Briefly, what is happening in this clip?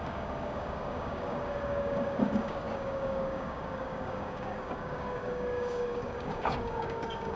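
Running sound inside a JR 211 series 5000 subseries electric multiple unit motor car: the traction motor and gear whine falls steadily in pitch as the train slows, over rumbling running noise. A few sharp knocks come through.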